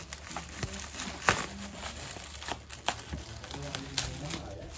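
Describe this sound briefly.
Plastic bubble wrap crinkling and rustling as it is handled and cut open with scissors, with sharp crackling clicks now and then.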